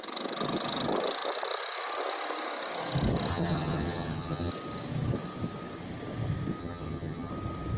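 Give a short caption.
Heavy equipment at a night unloading.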